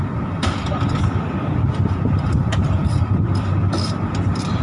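Steady low machine rumble in a workshop, with a few light clicks and taps as engine parts are handled by hand.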